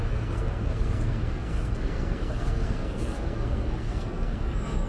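City street noise: a steady rumble of road traffic with a hum of background activity.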